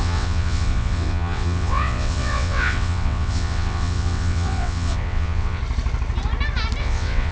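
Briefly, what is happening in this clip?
Outdoor ambience.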